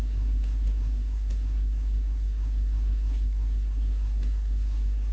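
Steady low electrical hum on the recording, with a faint higher steady tone and a few faint scattered clicks.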